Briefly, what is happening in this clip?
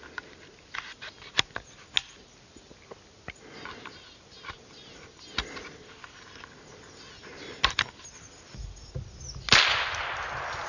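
Four rifle shots, each a sharp crack with a short echoing decay.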